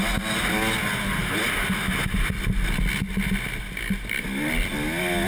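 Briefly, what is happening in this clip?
Motocross bike engine running hard around a dirt track, its pitch rising and falling again and again as the rider opens and closes the throttle, heard from a helmet-mounted camera. Sharp knocks are scattered throughout.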